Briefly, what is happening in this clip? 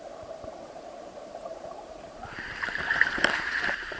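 Flowing mountain stream and small waterfall running over rocks.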